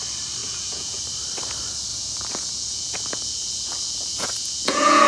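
Crickets chirping in a steady high haze, with a few faint clicks. About four and a half seconds in, the Twitching Ghoul Halloween prop's loud recorded voice-and-effects track starts up.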